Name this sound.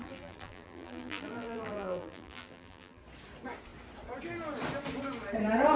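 voices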